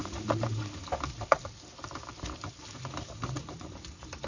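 Wooden spoon stirring and scraping in a nonstick frying pan while tomato and pepper paste fry in olive oil with onions and carrots. Scattered sharp crackles and clicks run through it, the loudest about one and a half seconds in.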